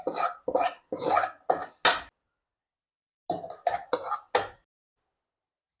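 Steel spoon scraping and knocking sautéed onions and tomatoes out of an aluminium kadai into a mixer-grinder jar: a quick run of about seven scrapes, a pause of about a second, then four more.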